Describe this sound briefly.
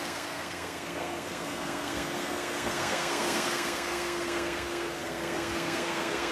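Small waves breaking and washing up the sand, over the steady drone of speedboat engines out on the water, its pitch drifting slightly up and down.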